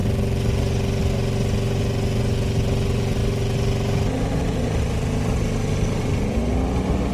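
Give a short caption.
Lada car engine running with a large tractor turbocharger, feeding it burning cigarettes.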